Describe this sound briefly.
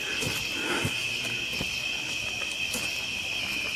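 Steady night chorus of crickets, a continuous high trill.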